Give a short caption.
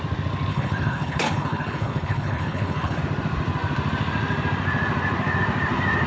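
A small engine running steadily with a low, fast-pulsing rumble.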